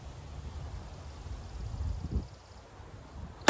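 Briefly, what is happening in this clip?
Cold Steel 1796 light cavalry sabre cutting plastic soda bottles.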